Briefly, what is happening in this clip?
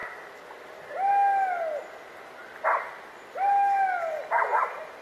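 Hunting dogs baying in the brush during a drive.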